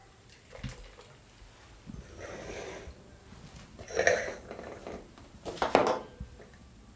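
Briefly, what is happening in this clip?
A stainless steel ladle clinks against glass as grape juice is ladled from a glass bowl and poured over ice into wine glasses. There are three sharp, ringing metal-on-glass clinks, with the splashy pouring of juice between them.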